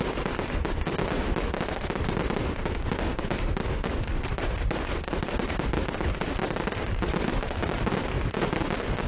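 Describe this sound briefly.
A dense, unbroken barrage of firecrackers: rapid crackling bangs packed so closely together that they merge into one continuous, even racket with no pause.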